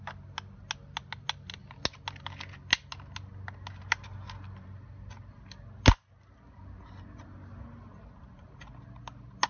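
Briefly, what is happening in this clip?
Irregular plastic and metal clicks and rattles from a disassembled Lexus door lock actuator being handled and pried at its lever and housing with a small screwdriver, over a steady low hum.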